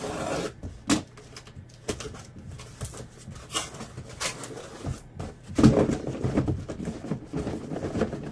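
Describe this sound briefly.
Trading card boxes and their packaging being handled and opened: scattered clicks and taps of cardboard.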